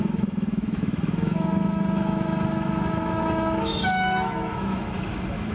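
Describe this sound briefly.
Indian Railways diesel locomotive approaching with a passenger train, its engine running with a fast, even beat.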